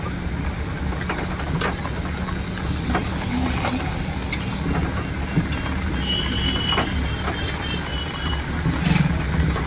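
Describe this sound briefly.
Vehicle driving slowly on a wet road, heard from inside the cabin: a steady low engine and tyre rumble.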